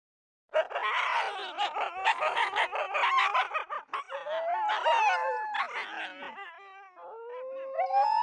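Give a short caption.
A pack of canines howling.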